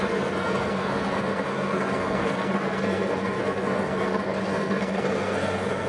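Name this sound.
drill press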